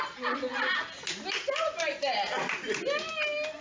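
Several sharp hand claps, unevenly spaced, mixed with lively talk and a drawn-out vocal exclamation near the end.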